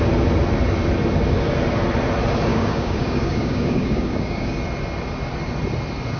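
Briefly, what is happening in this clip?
Jet airliner engines running.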